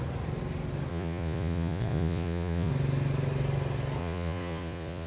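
A motor vehicle engine running close by, a steady low hum that grows louder in the middle and eases off near the end, like a vehicle passing.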